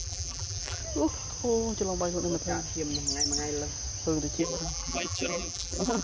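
Insects droning steadily on one high pitch. A person's voice talks through the middle and latter part, with a sharp click about half a second in and a short high chirp around the middle.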